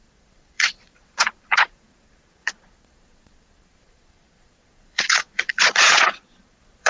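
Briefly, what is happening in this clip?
Sharp clicks and taps from handling things at a desk: four scattered clicks.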